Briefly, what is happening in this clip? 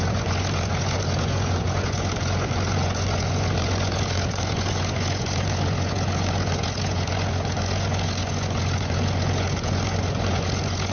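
P-51 Mustang's Packard Merlin V-12 engine idling steadily on the ground with its propeller turning, a deep, even drone that does not change in pitch or level.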